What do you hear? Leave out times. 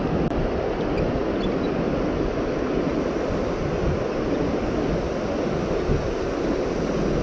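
Fast, shallow river running high over a stony bed: a steady, even rush of flowing water.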